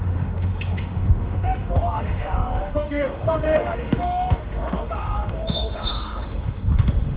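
Voices calling and shouting across an outdoor basketball court during play, with the short thuds of a basketball bouncing.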